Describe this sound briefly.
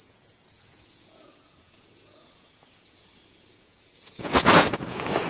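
Bird calls in woodland: a few faint high whistles, each sliding down in pitch.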